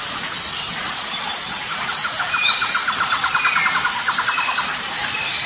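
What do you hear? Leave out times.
Forest birds calling over a steady rush of falling water.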